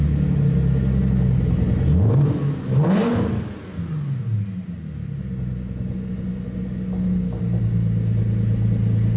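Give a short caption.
Mercedes-Benz W204 C300's 3.0-litre V6 running just after starting up.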